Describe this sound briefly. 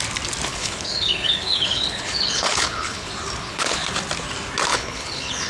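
Dry tamarind pods and dry leaves crackling and rustling in irregular snaps as they are picked up off the ground by hand and piled into a dry leaf, with birds chirping in the background.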